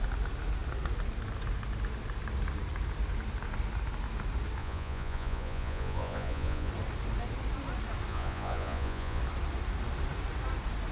Löhrrondell, square, Koblenz, Deutschland - Löhrrondell 2
Binaural recording of the square. Second of several recordings to describe the square acoustically. Here is a dialogue between some people audible, someone tries to sell something.
Koblenz, Germany, May 2017